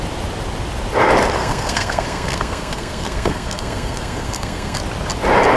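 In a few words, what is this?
person moving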